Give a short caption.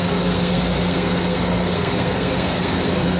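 Steady hum and whine of an MTA Long Island Rail Road M7 railcar's equipment and ventilation, heard inside its small restroom.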